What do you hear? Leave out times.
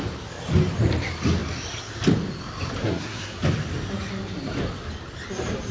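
Radio-controlled short course trucks racing on an indoor carpet track: high motor whines that rise and fall over tyre noise, with frequent sharp knocks and clatters from the trucks.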